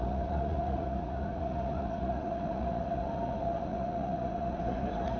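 Steady low outdoor rumble with a steady high-pitched tone held throughout.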